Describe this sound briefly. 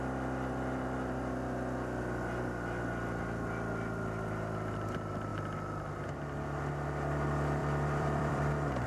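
BMW R1150R Rockster's boxer-twin engine running as the motorcycle is ridden.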